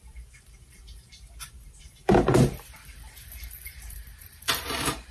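Metal jewellery pliers set down with a clatter on a table about two seconds in, followed by quieter clinking and rustling of wire bangles and charms as they are handled.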